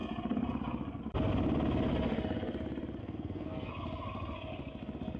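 Motorcycle engine running at low speed, with a burst of throttle about a second in that then eases off gradually as the bike rolls along.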